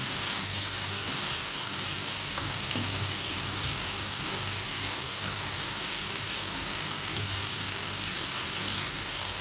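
Hilsa fish frying in mustard paste in a non-stick pan: a steady sizzle, with a few light knocks of a spatula as the fish are turned.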